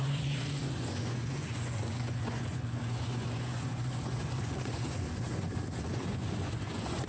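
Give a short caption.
Snowmobile engine running steadily while towing a toboggan through snow, over a constant rush of noise.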